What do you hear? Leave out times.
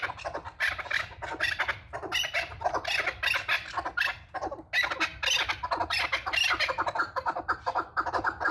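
Male chukar partridge calling: a fast, continuous run of short clucking notes.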